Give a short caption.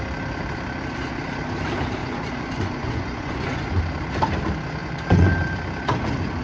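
Mack LR side-loader garbage truck's engine running while its Heil Rapid Rail automated arm lifts and empties a wheeled trash cart, with several sharp bangs as the cart is shaken out over the hopper.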